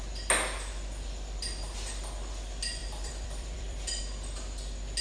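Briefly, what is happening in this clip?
Table tennis ball being hit back and forth with DHS Hurricane King III rackets and bouncing on the table in a rally: a quick series of sharp clicks.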